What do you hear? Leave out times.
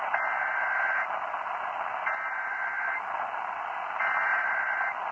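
Emergency Alert System test over AM radio, heard through a Sangean portable radio's speaker.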